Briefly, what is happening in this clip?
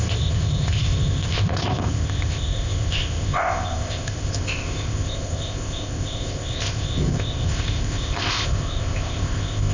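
Crickets chirping steadily, with a dozen or so sharp clicks scattered through.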